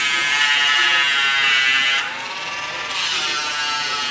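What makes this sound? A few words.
nail grinder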